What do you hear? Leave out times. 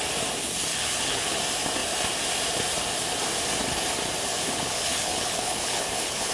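Oxy-acetylene cutting torch hissing steadily as its oxygen jet cuts through the steel of an I-beam.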